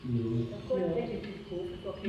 Huldange, Luxemburg - Huldange, cemetery, citizen evening talk
Am Friedhof des Ortes. Eine Gruppe von Ortsansässigen unterhält sich während der Grabpflege. Der Klang des lokalen Dialektes, Schritte und Werkzeuge auf dem Kiesweg, Vögelstimmen und vorbeifahrene Fahrzeuge.
At the town's cemetery. A group of local citizen talking while taking care on their plots. The sound of the local dialect, steps and tools on the gravel ground, birds and passing by traffic.
Troisvierges, Luxembourg, 4 August 2012, 19:15